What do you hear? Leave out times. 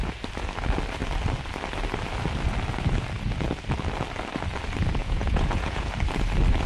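Steady heavy rain falling on a wet lawn, puddles and pavement: a dense, even hiss made of countless small drop impacts.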